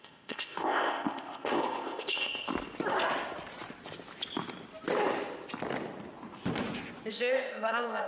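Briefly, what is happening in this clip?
Tennis rally on an indoor court.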